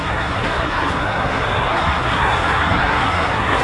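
Steady outdoor background noise: a low, even hum of distant road traffic, with no distinct events.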